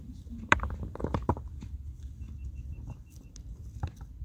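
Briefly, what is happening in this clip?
Scattered sharp clicks and knocks.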